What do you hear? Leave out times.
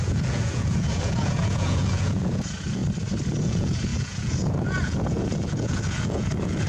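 Off-road 4x4 engine running and revving on a dirt course.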